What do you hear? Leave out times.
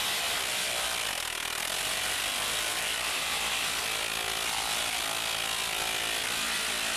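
3-million-volt Tesla coil firing: high-voltage arcs breaking down the air in a loud, continuous buzzing crackle.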